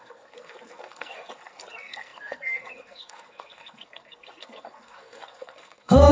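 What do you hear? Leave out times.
Outdoor nature ambience.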